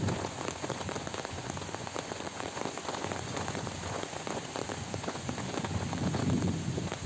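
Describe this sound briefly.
Steady rain falling on wet paved ground.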